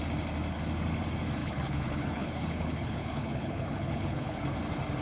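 Ford 6600 tractor's diesel engine running steadily under load, hauling a loaded trailer slowly up a slope in low gear.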